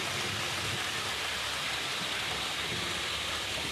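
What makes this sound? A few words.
model train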